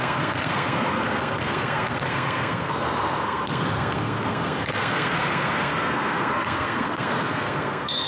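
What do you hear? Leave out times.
Volleyballs being struck and bouncing on a wooden gym floor during practice, irregular thuds echoing in a large hall over a steady background of hall noise.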